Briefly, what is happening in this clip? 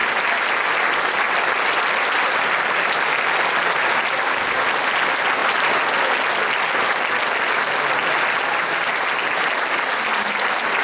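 Audience in a concert hall applauding steadily after an orchestral performance.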